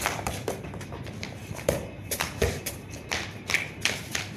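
Scuffing footsteps and irregular light taps of a small child running and playing with a football on a concrete floor.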